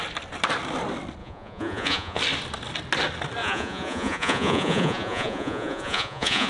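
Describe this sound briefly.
Skateboard wheels rolling on concrete, with repeated sharp clacks of the board popping and landing and the board sliding along a concrete ledge that has been smoothed with a rub brick.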